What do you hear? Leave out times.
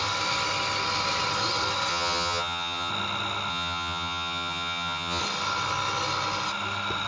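Tormek T-7 water-cooled sharpening machine running with a steady motor hum.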